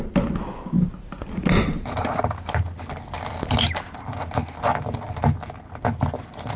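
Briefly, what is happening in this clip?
Nonmetallic sheathed electrical cable being cut and its plastic jacket worked off by hand tool: irregular sharp snips and clicks with rustling in between.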